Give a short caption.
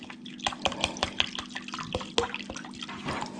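Liquid poured from a bottle into a part-filled plastic measuring jug.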